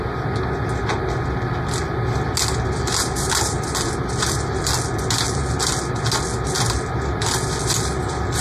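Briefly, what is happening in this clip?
Hand-twisted salt and pepper grinders grinding, a long irregular run of small, dry crackling clicks.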